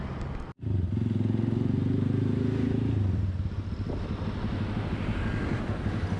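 A motorcycle engine running, first at a standstill, then after an abrupt break about a second in, under way on the road. It is strongest for a couple of seconds after the break, then settles to a steadier, slightly quieter note.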